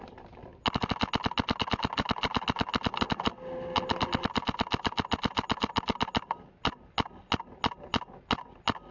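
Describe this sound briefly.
Paintball marker firing in rapid strings of shots.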